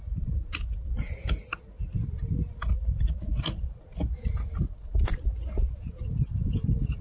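Screwdriver clicking and scraping against the metal of a Trabant carburettor body while working at a small screw-in jet, giving a string of sharp irregular clicks over a low rumble.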